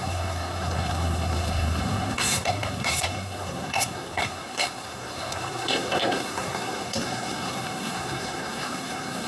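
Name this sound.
cooking pot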